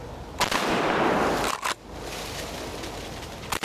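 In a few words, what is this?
shotgun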